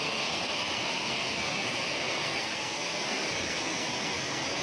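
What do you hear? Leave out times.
A tall waterfall rushing steadily as it pours onto boulders at its base.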